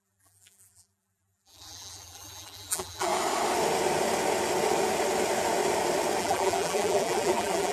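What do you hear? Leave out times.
Handheld gas torch.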